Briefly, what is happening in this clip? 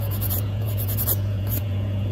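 Hand nail file scratching over a fingernail in short, irregular strokes, taking off a small bit missed in prep, over a steady low hum.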